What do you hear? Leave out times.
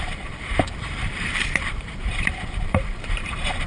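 Handling noise from fly line being stripped in by hand.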